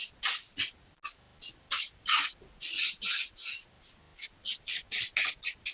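Flat paintbrush scrubbing paint onto a wooden pumpkin cutout: a faint, uneven run of short brushing strokes, several a second, with a firmer stroke a little over two seconds in.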